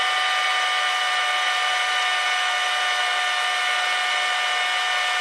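A steady, unchanging hum: one held tone with evenly spaced overtones, with no rhythm or breaks.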